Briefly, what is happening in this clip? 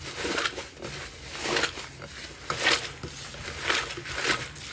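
Hands kneading and pulling apart a thick, crumbly orange slime, giving a dense run of small crackling and squelching clicks.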